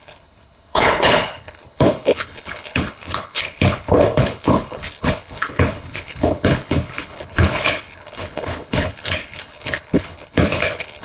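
Metal fork clinking and scraping against a ceramic bowl while mashing and mixing crumbled tofu, irregular clicks a few a second. Two louder knocks come about a second in.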